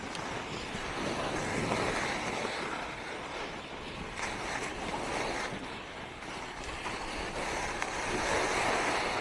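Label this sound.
skis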